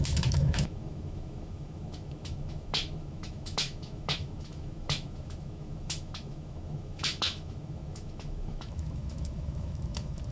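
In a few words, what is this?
wood fire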